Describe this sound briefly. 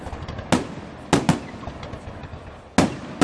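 Aerial firework shells bursting: about six loud, sharp bangs at irregular intervals, two of them close together, with fainter pops and crackles between.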